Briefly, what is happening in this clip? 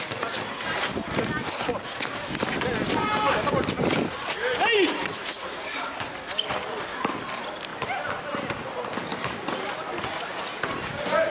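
A basketball game on an outdoor concrete court: the ball bouncing repeatedly and players' feet on the court, with players' voices calling out at intervals.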